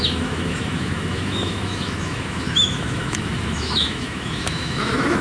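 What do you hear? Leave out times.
Short high bird chirps.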